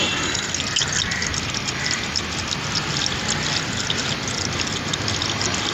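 Engine coolant poured in a steady stream from a plastic jug into a car radiator's open filler neck: a faint splashing trickle with many small drips and ticks, and one sharper click about a second in.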